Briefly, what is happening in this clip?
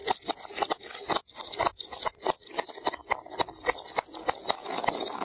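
Glass jars full of coloured balls rolling and tumbling down concrete steps, clattering and knocking unevenly as they drop from step to step.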